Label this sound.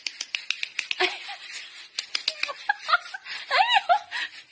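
puppy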